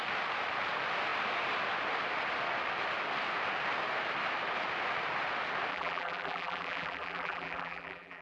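Studio audience applauding steadily, the clapping fading away near the end.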